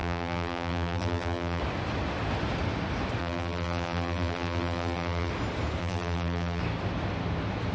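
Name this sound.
freight train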